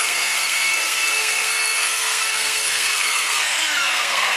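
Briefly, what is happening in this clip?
Reciprocating saw cutting through a Christmas fir's branches and trunk.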